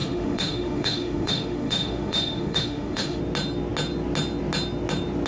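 Blacksmith's hand hammer striking a hot steel scroll on an anvil in a steady rhythm, about two and a half blows a second. Each blow leaves the anvil ringing.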